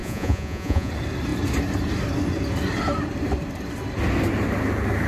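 Bangladesh Railway intercity passenger carriages rolling past the platform as the train pulls out of the station: a steady low rumble with a few sharp clicks from the wheels. It grows louder about four seconds in.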